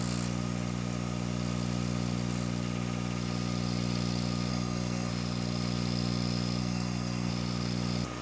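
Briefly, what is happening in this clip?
Microwave oven running with a steady electrical hum while a pocket LCD TV cooks inside.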